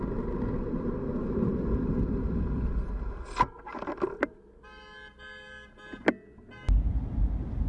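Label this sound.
car horn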